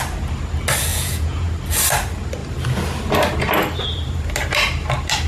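Handling of a partly disassembled Canon Demi EE17 half-frame camera: a scattered series of small sharp clicks from its metal body and mechanism, with short scraping rubs about half a second in and near the end.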